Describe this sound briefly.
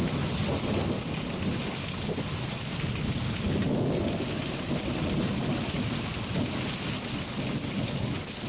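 Heavy rain falling steadily.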